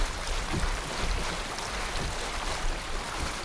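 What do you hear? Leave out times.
Water rushing and splashing along the hull of a Melonseed skiff under sail, with heavy wind buffeting on the microphone.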